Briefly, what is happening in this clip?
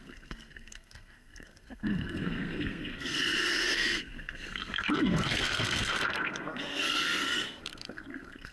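Scuba diver breathing through a regulator underwater.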